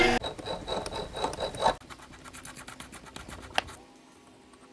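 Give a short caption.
High-speed rotary tool spinning a carbide cutter, cutting a flat on a small toothed pulley clamped in a lathe chuck.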